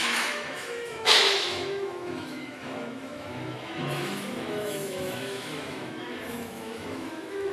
L'Aquila, Conservatorio 'A. Casella' - 2017-05-29 14-Conservatorio
L'Aquila AQ, Italy, 29 May 2017, 17:25